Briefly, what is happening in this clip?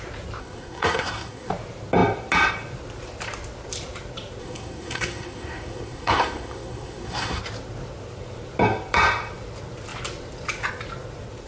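Eggs knocked against the rim of a Thermomix's stainless steel mixing bowl and cracked open: a series of sharp knocks and clicks, several in close pairs.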